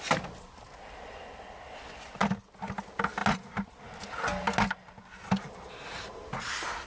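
Handling noise as the foil-jacketed flex duct is worked on: a few sharp knocks and clicks, some in quick pairs, with rustling in between.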